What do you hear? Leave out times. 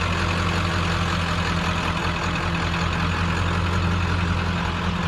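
1996 Ford F-350's 7.3 L Powerstroke turbo-diesel V8 idling steadily.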